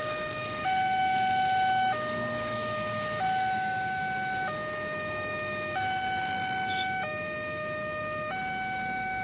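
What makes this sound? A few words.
level crossing alarm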